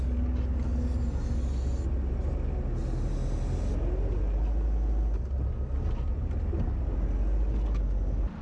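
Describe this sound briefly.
Telehandler diesel engine working under load while its hydraulics drive a shear grab cutting and lifting silage, heard from inside the cab.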